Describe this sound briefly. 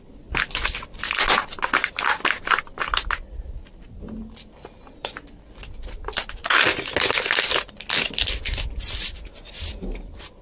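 Crinkling and tearing of a Kinder Joy egg's plastic capsule and foil seal being peeled open by hand, coming in bursts.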